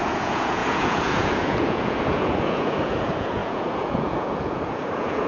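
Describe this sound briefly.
Sea surf breaking and washing up onto a sandy shore, a steady rush of waves, with wind buffeting the microphone.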